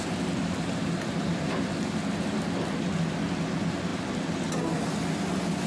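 Sliced meat sizzling steadily in a hot wok as it is stir-fried with metal tongs, with a few short clicks of the tongs against the pan.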